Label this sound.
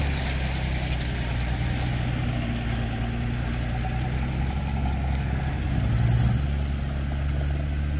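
car engine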